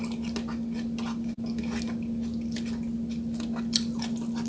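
A person chewing a mouthful of food close to the microphone, with mouth closed: many small, irregular wet clicks. A steady low hum runs underneath.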